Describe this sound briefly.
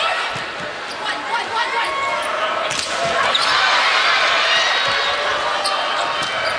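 Sneakers squeaking on a hardwood volleyball court during a rally, over steady crowd chatter.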